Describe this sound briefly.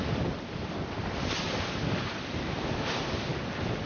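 Wind buffeting the microphone over a low rumble, with the rush and hiss of choppy waves washing along the hull of a sailboat under sail.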